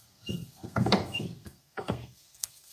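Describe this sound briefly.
Sandpaper rubbed by hand back and forth over a rusty steel hammer head, in bouts of scraping strokes with short pauses between them.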